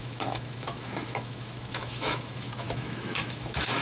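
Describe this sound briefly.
Scattered light clicks and taps of metal retaining strips and a radio's metal chassis being handled and fitted together by hand.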